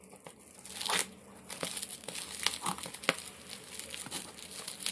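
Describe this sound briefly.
Clear plastic stretch wrap and packing tape crinkling and tearing as a parcel is pulled open and cut with scissors, in irregular crackles and snips.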